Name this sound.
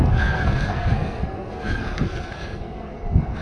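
wind noise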